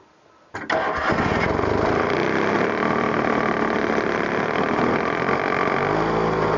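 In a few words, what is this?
snowmobile engine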